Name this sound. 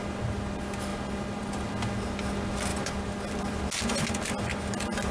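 wooden kit parts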